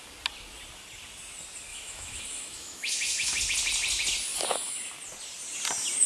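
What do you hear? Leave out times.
Forest ambience: several birds chirping and calling in short scattered phrases over a soft steady hiss.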